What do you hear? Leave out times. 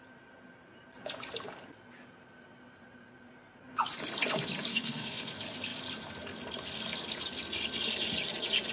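Glowing molten material poured from a crucible into pool water, setting off a loud, steady sizzling hiss as the water flashes to steam around the stream.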